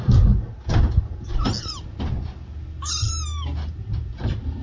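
A kitten mewing twice: high-pitched cries about a second and a half apart, the second longer. Soft low thumps and rustling run underneath.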